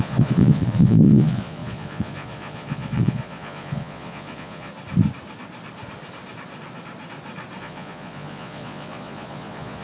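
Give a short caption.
A dog panting close by in short runs of quick breaths.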